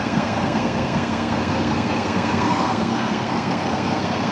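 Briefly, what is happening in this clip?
Diesel shunting locomotive engine running steadily, slowly growing louder.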